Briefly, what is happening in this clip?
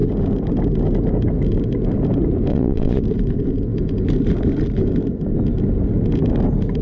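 Steady rumble of wind on the microphone and road vibration from a moving bicycle, with scattered small rattles and knocks as the bike rolls over the pavement.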